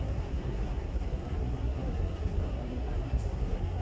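Steady low rumble of a lecture room's ventilation, an even noise with no breaks or changes.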